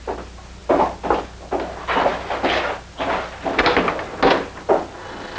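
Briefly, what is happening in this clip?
Groceries being handled: a paper grocery bag rustling and items and a wooden crate being set down, heard as a run of short, irregular rustles and knocks.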